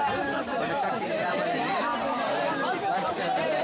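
A crowd of people talking over one another in a steady, loud babble of voices.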